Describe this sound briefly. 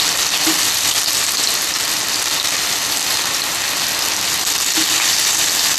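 Masala-coated chicken pieces sizzling as they fry in hot oil in a frying pan. The sizzle swells several times as more pieces go into the oil.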